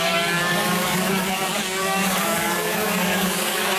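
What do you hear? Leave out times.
Several two-stroke shifter kart engines racing past, their pitch repeatedly climbing and dropping as they rev up and back off through the corners.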